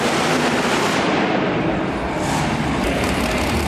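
Monster truck engine running loud and steady.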